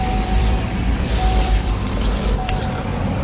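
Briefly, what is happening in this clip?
A Chevrolet car's warning chime.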